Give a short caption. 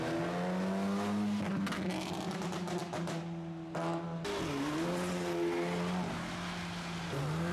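Modified cars accelerating away one after another on a wet road, each engine revving up and dropping back through gear changes, with tyre noise from the wet surface.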